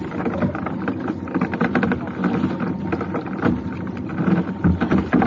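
Noise aboard a small open boat at sea: water against the hull and wind on the microphone, with irregular knocks and clatter on board.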